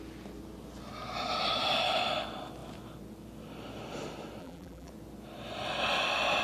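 A woman's long, audible breaths through the nose and throat as she flows through a yoga vinyasa into downward-facing dog: two loud breaths about four seconds apart, with a fainter one between them.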